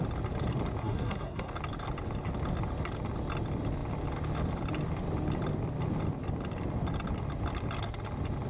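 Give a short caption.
Polaris RZR 570 side-by-side's single-cylinder engine running under way on a gravel trail, with tyres crackling over stones and the machine rattling.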